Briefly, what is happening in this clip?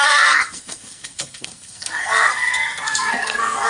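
Pet crows giving loud, harsh begging calls while being hand-fed pieces of pork.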